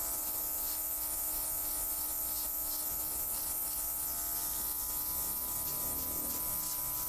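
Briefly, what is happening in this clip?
Small battery-operated handheld airbrush running steadily, its motor buzzing under a hiss of air as it blows wet acrylic paint across the canvas.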